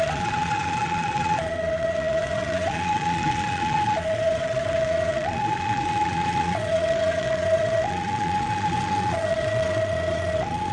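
Railway level-crossing warning alarm sounding its two-tone hi-lo "ninu-ninu", the pitch swapping about every one and a quarter seconds, warning that a train is passing. Under it, the passenger coaches of a train roll past with a low rumble that grows near the end.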